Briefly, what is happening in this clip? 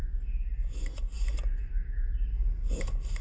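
A 1947 Ford 2N front-mount distributor's drive shaft being turned by hand, so the new breaker points snap open and shut as the four-lobe cam passes the rocker arm. This gives small sharp clicks in quick pairs, several times over, above a steady low hum.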